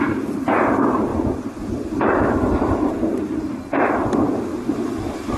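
Fireworks exploding in the distance: three sharp bangs roughly a second and a half apart, each trailing off in an echo, with a fainter pop near the end.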